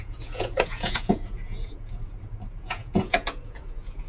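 Cardstock handled and folded by hand: faint crinkles and light taps of paper, in two short clusters about a second in and about three seconds in.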